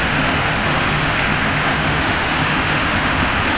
Sound effects > Natural elements and explosions
250723 235811 PH Strong rain on small backyard and metallic roof
Strong rain on small backyard and metallic roof (loopable). Recorded in July 2025 with a Zoom H6essential (built-in XY microphones). Fade in/out applied in Audacity.
atmosphere, downpour, white-noise, roof, dripping, backyard, rainy, Philippines, night, rainfall, metallic, relaxing, ambience, loopable, raining, cement